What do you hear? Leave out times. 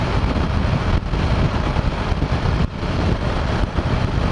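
Turbocharged car driven at road speed, its engine and exhaust running steadily under a dense rush of wind and road noise on a hood-mounted microphone.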